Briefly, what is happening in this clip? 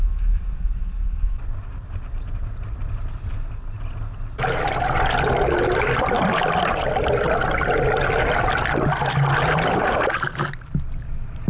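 A boat's engine running at sea, with water rushing.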